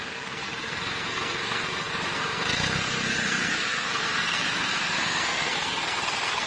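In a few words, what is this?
diesel engine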